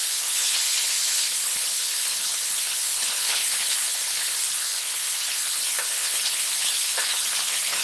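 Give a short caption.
Chopped garlic and chilli sizzling in hot oil in a metal wok, with a metal ladle clicking and scraping against the pan.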